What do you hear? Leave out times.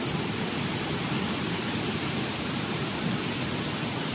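Steady rushing, bubbling water from a stainless-steel bubble vegetable washing machine, air and spray bars churning its tank.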